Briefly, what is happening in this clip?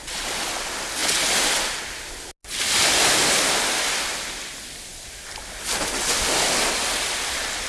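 Ocean surf: waves breaking and washing in.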